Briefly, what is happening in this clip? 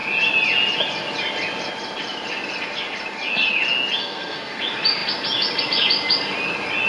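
Several birds singing and calling over a steady hiss.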